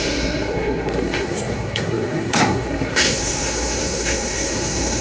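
Black open-front plastic toilet seat in a Metro-North M7 railcar restroom being lifted: a few small clicks, then one sharp knock about two seconds in as it comes up against the wall, and a softer knock just after, over steady background noise.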